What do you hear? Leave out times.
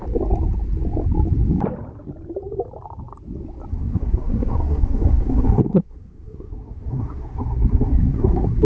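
River current heard through a submerged GoPro camera: a muffled low rumble and gurgle, dropping out briefly a couple of times, with a few sharp knocks.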